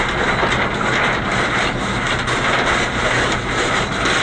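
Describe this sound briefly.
A large paper sheet rustling and crinkling as it is handled and cut with scissors, with many small scattered crackles.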